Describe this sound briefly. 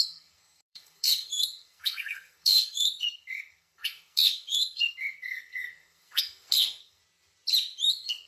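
Oriental magpie-robin (kacer) singing loudly and without pause: a run of clear whistled phrases, many sliding down in pitch.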